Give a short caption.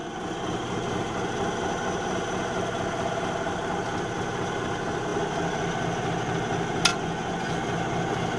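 Band saw running with its blade cutting through a small wooden block.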